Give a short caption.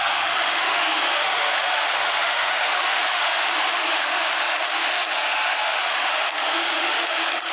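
Arena crowd noise during live college basketball play: a steady din of the crowd, with short sneaker squeaks on the hardwood and scattered sharp knocks of the ball.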